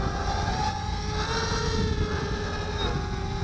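Vifly R220 M2 racing quadcopter's 2205 2600KV brushless motors and propellers in flight, a steady whine whose pitch wavers slightly with the throttle.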